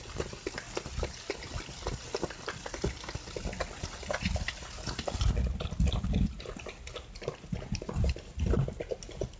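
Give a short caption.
Small poodle-type dogs lapping milk from a paper cup, a rapid, irregular run of wet licking clicks.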